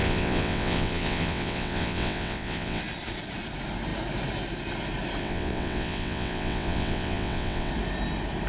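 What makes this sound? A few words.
freight train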